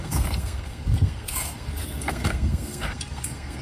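Scattered low thumps and a few light knocks of footsteps and handling on a wooden deck, the loudest thump about a second in.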